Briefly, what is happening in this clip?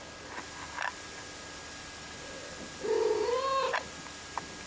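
Ragdoll kittens mewing.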